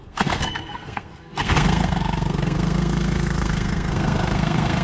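Small outboard motor being started: a first attempt about half a second in, then it catches about one and a half seconds in and runs steadily at idle.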